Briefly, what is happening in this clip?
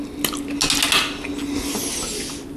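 A short hissing rush of air.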